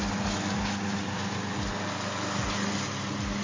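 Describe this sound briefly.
Small engine of a walk-behind rotary lawn mower running steadily under load while cutting grass.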